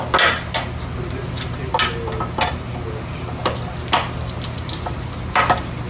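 Irregular sharp metal clicks and scrapes as a screwdriver works at a screw in the backguard mounting bracket of a gas range, the screw struggling to catch. A steady low hum runs underneath.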